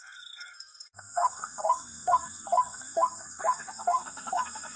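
An animal calling in a regular series of short notes, about two a second, starting about a second in and slowly growing fainter.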